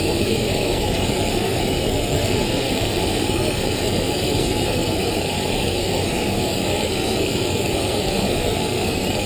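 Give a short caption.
Steady rush of air streaming past the cockpit canopy of an LS6 glider in flight.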